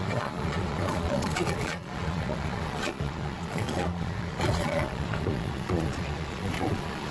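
A steady low machine hum with irregular sharp clicks and knocks over it.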